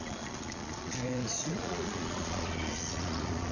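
Kia Sorento's turn-signal flasher ticking fast, over the steady background of the running car. The flasher is in hyperflash, blinking faster than normal, which is the sign of a fault in the indicator circuit.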